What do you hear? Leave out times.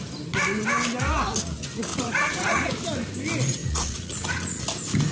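Voices of players calling out on an outdoor court, broken by scattered sharp knocks from a basketball bouncing.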